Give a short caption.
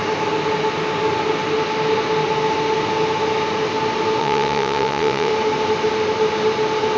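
Steady running noise of industrial machinery: a constant hum with a steady mid-pitched tone over an even rush of noise.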